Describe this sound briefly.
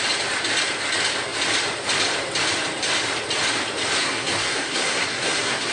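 Power looms weaving, a steady fast clatter of the loom mechanism beating out each pick in an even rhythm.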